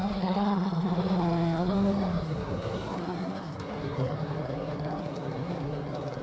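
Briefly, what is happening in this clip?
Blade 350 QX quadcopter's four motors and propellers humming steadily, heard from the camera on board, as it flies and comes down toward the ground.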